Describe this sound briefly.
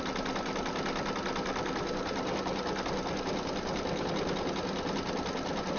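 Computerized embroidery machine stitching out a free-standing lace design.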